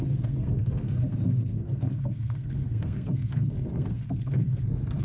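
Outrigger canoe under paddle: water rushing and splashing along the hull, with paddle blades catching the water and wind rumbling on the microphone.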